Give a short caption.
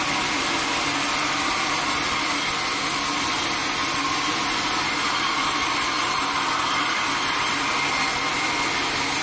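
Band sawmill running steadily.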